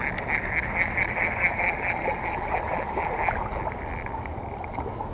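Spinning fishing reel being cranked: a rhythmic whirring that stops about three and a half seconds in.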